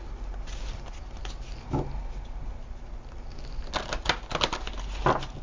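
A deck of oracle cards being handled and shuffled: scattered light card clicks and slaps, with a run of quick clicks about three and a half seconds in.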